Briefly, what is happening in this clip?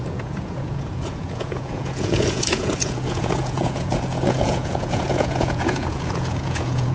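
White-tailed deer hooves crunching and pattering irregularly in snow as the deer walk around the feeding spot, over a steady low hum.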